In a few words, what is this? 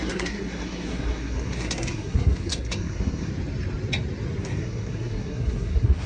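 outdoor ambience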